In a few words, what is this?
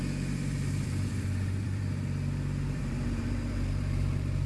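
air compressor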